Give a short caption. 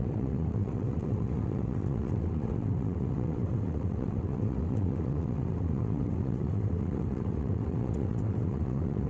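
Steady cabin noise of a jet airliner in flight: an even, deep rush of engines and airflow heard from a window seat.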